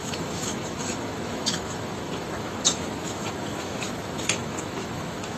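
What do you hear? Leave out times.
A person eating rice and chicken curry by hand: scattered sharp, wet clicks from chewing and from fingers mixing the rice.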